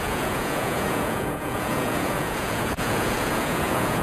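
Loud, steady hiss of TV static (white noise) that cuts in suddenly, with a single click about three seconds in.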